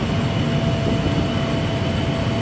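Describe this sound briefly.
Steady low drone of a ferry's engines heard on the vehicle deck, with a constant hum running through it and a few light knocks.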